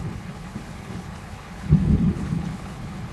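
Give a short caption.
Thunderstorm heard from inside a vehicle cab: steady rain on the roof and windshield, with low rolling thunder rumbles coming and going.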